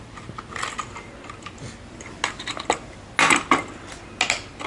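Small hard plastic toys knocking and clicking on a wooden tabletop as they are handled and set down: a few faint ticks, then a sharp knock about three and a half seconds in, followed by a few lighter knocks.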